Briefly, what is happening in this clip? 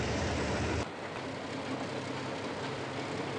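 Diesel locomotives passing with a heavy, steady engine rumble.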